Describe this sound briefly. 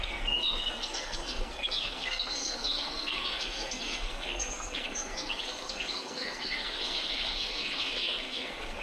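A dense chorus of small birds chirping and twittering, with many quick high calls overlapping without a break.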